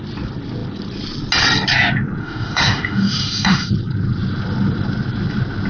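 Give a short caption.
Flat metal spatula stirring chicken in yogurt in a karahi: about six sharp clinks and short scrapes of metal on the pan.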